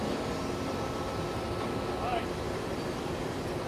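Steady machinery noise on an offshore drilling rig's drill floor, with faint crew voices and a brief small sound about two seconds in.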